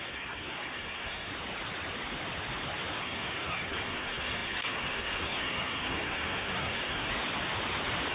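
Steady background hiss that slowly grows louder, with one sharp click about four and a half seconds in.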